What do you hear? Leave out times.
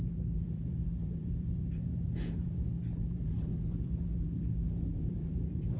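Steady low hum and room noise.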